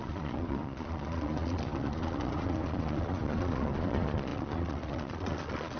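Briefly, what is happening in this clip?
Dennis Elite refuse truck running at the rear while a plastic wheelie bin is rumbled over tarmac and emptied, with clanks and knocks from the rear bin lift.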